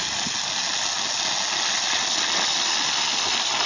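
Ground firework spraying sparks with a steady hiss.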